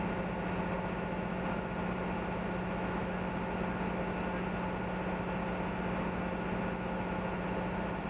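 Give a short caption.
An engine idling: a steady, even hum that holds one low pitch throughout.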